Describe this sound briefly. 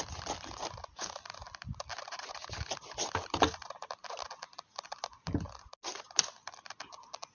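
A large knife cutting and shaving the thick, spiky rind off a whole jackfruit: repeated crunching cuts and scrapes with many sharp clicks.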